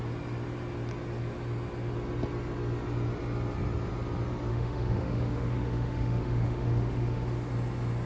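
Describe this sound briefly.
Residential heat pump outdoor units running. First comes the steady rush of air from a condenser fan.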